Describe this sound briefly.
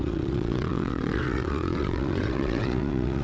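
250 cc four-stroke single-cylinder engine of a 2022 GasGas EX250F dirt bike running at low trail speed.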